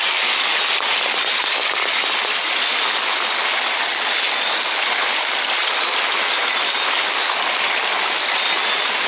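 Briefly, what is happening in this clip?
Storm runoff water flowing down an eroded dirt track, a steady rushing.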